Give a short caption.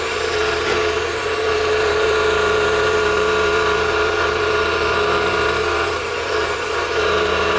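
Scroll saw running steadily with a constant hum, its reciprocating blade cutting through a picture-faced wooden workpiece as it is fed by hand.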